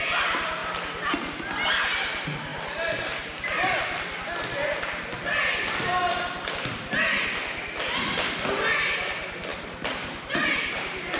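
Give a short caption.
A basketball dribbled on a hardwood gym floor, a run of bounces amid other thumps, under a constant background of voices.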